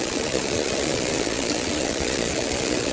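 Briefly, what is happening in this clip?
Steady noise of typhoon wind and heavy rain, with gusts rumbling on the microphone.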